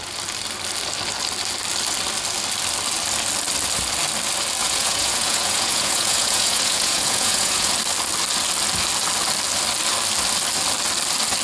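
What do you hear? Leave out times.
Hot oil sizzling as pieces of yeasted dough deep-fry in a wok.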